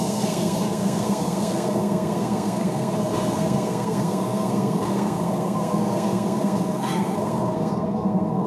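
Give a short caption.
Steady low hum of a kitchen range-hood extractor fan.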